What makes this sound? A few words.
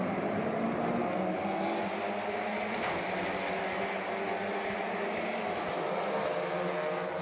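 race cars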